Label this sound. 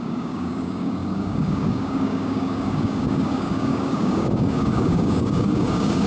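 diesel railcar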